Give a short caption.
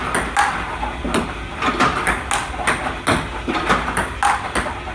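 Table tennis balls fed by an iPong Pro robot in a steady drill: a rapid, even run of sharp plastic clicks as the balls bounce on the table and are struck back with a Stiga Pure Color Advance paddle.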